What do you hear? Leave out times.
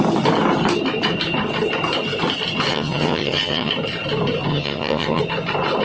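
Electric motor of a roll foil-cutting machine running steadily, spinning a roll of gold foil on its shaft while a blade slits it, with a thin high whine.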